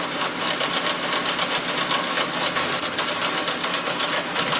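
Metal lathe running, a steady mechanical clatter with fast, even ticking.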